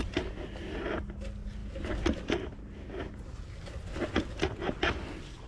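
Scattered sharp metal knocks and clunks from a large rusty gear on an old abandoned machine being worked by hand, several in quick pairs.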